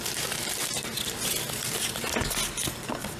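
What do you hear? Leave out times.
A toy blind bag wrapper and its folded paper collector's leaflet crinkling and rustling as they are handled and unfolded.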